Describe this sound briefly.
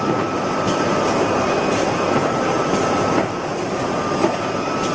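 Automatic corrugated carton folder-gluer running: a steady mechanical clatter of belts and rollers with a thin steady whine, and scattered sharp clicks and knocks as the cardboard blanks pass through.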